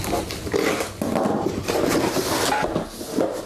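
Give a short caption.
Cardboard box being opened: a utility knife slitting packing tape, cardboard flaps scraping and folding back, and plastic wrapping crinkling, a dense run of scrapes and rustles.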